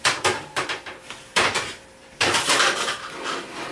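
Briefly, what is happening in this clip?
Metal cookie sheets and pans clattering and scraping in a pull-out wire-basket kitchen drawer as they are pried out with a spoon, with the drawer sliding.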